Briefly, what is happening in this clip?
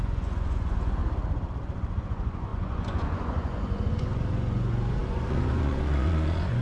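Honda Super Cub C125's single-cylinder four-stroke engine and exhaust while riding.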